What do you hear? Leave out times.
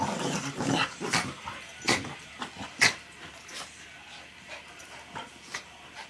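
Two puppies play-fighting.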